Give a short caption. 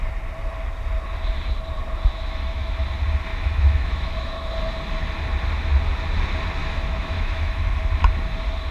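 Wind rushing and buffeting over an action camera's microphone in paragliding flight, a steady low rumble that swells and eases, with a steady thin high tone running through it.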